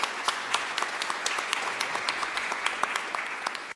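Audience applauding steadily, a dense patter of many hands clapping that cuts off suddenly just before the end.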